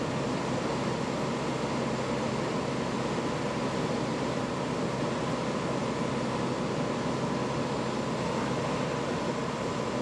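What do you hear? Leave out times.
Steady mechanical drone of running machinery, even and unbroken, with a faint high steady whine over it.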